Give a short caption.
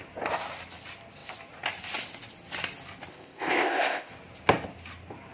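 Sheets of paper being handled and turned over: a series of soft rustles and shuffles.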